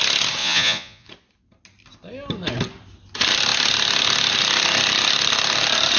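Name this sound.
impact wrench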